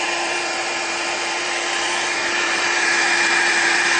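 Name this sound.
hair dryer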